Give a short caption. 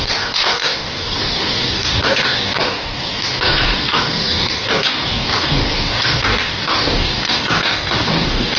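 Caulking gun clicking over and over as construction adhesive is squeezed out in dabs onto the back of a board.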